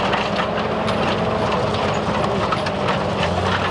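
Engine of a WWII-era military truck running steadily as it moves slowly over grass towing a field gun, with irregular clicks and clatter over a continuous low hum.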